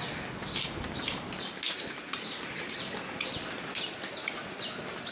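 A bird calling outdoors, repeating a short, high, falling chirp two or three times a second, over a steady thin high-pitched tone. A few sharp clicks come through now and then.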